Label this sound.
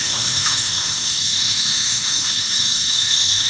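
insects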